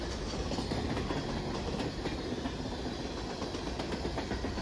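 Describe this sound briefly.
Railroad cars rolling past on the track.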